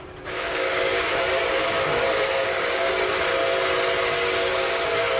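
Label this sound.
train horn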